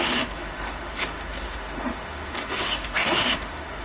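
ED-100 (GL3000) automatic tape dispenser in auto mode, feeding out and cutting fresh pieces of tape after the previous ones are taken: two short mechanical whirring bursts, about half a second in and near the end.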